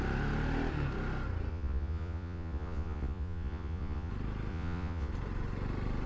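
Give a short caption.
Motorcycle engine running as it is ridden along, with a steady low rumble.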